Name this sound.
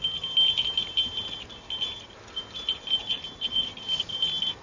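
horse harness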